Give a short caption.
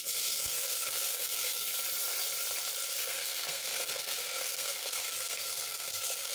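Whole dry spices crackling softly in hot ghee in a stainless-steel pressure cooker, with scattered pops.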